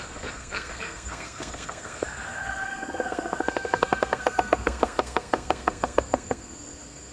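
Woodpecker drumming on a tree: a rapid, even run of knocks, about ten a second, lasting some three seconds from a little before the middle. A high steady whistle sets in just before the knocks start.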